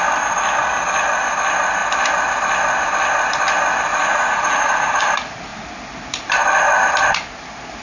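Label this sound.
toy car motor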